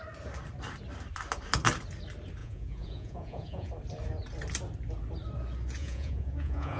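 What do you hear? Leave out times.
Chickens clucking.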